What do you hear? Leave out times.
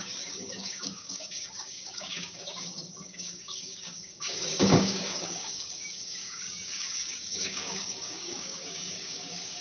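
Kitchen tap running into a stainless-steel sink while fish are rinsed and handled by hand, with splashing and small clatters.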